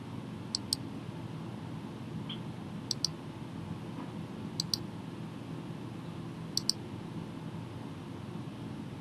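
Computer mouse clicks: four quick pairs of clicks, a button pressed and released, about every two seconds, over near-silent room tone.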